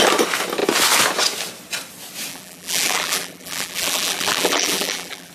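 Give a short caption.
Lunchbox being closed and wrapped.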